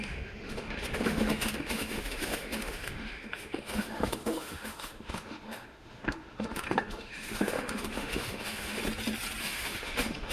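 Mountain bike riding over a leaf-covered dirt trail: tyres crunching through dry fallen leaves, with the bike's frame and parts rattling and knocking over bumps and the Industry Nine rear hub buzzing as it freewheels. A couple of sharper knocks come a little past the middle.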